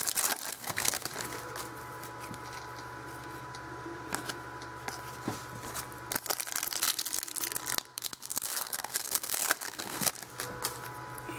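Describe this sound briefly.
Stack of football trading cards being shuffled and flicked through by hand: a run of short rustles and clicks as the cards slide over each other, with a steady low hum underneath.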